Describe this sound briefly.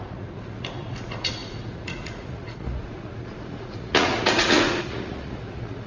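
Light, scattered metallic clicks of an Allen key working a screw on the display mount of a flat knitting machine.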